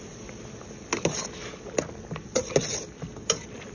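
A metal utensil stirring in an aluminium pot of boiling soup, knocking and clinking against the pot's side in a string of sharp, irregular strikes that start about a second in, over a steady low hiss.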